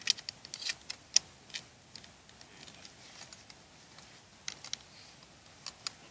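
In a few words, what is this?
shotgun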